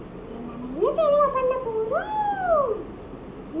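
Cat meowing: a drawn-out call beginning about a second in, ending in a long meow that rises and then falls in pitch.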